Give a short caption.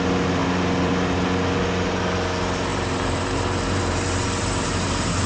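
TimberKing 2520 band sawmill running, its engine humming steadily. The pitch and tone shift a couple of times.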